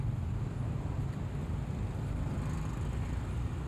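Motorbike traffic on a busy street: engines running close by with a steady low hum over road noise.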